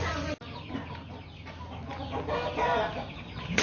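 Chickens clucking, with one loud sharp knock near the end.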